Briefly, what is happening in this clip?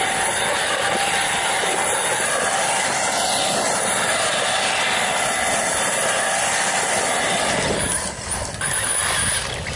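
Electric 1/8-scale RC cars driving hard on loose dirt, their brushless motors and drivetrains whining and rising in pitch as they accelerate.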